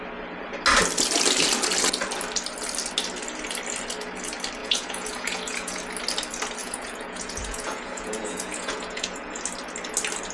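Leftover water in a toilet tank pouring out from under the tank, through the opening around the lifted fill valve, and splashing into a plastic tub. The pour starts suddenly about half a second in and then runs steadily.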